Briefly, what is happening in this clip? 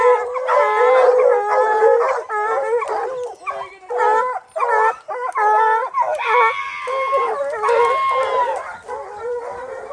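A pack of hunting dogs baying at a mountain lion they have treed.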